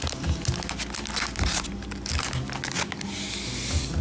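Crinkling of a small plastic packet and many light plastic clicks and taps as candy-kit soup powder is tipped into a little plastic tray and stirred in, with a brief soft hiss about three seconds in.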